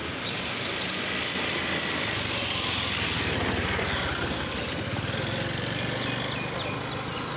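Motor vehicle engine running with a steady hum, swelling to its loudest about two and a half seconds in and then easing off, with a few faint bird chirps.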